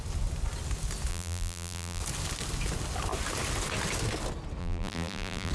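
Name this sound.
wind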